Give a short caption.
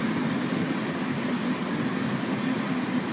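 Freight train of tank cars rolling past, a steady noise of wheels on rail.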